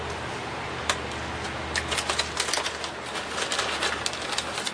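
Crinkling plastic bag being handled: quick irregular clicks and crackles, most of them from about two seconds in, over a steady low hum.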